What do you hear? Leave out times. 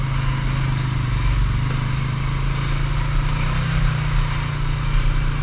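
ATV engine running steadily while riding a dirt trail.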